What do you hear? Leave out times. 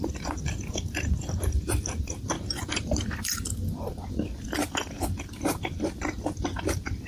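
A person chewing and crunching food, a dense run of small wet clicks and crunches.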